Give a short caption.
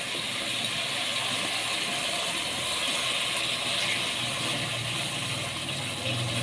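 Pork steaks sizzling steadily in hot oil and sauce in a pot, with a few sharp clicks of metal tongs against the pot.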